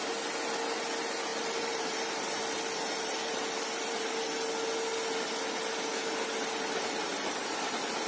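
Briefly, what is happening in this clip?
Electric diamond core drill running steadily on its stand, the bit grinding a core hole into a concrete floor slab. The motor keeps up a steady whine that dips and returns at times.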